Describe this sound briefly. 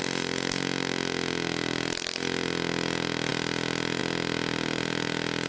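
Pulsed MIG welding arc on thin stainless steel.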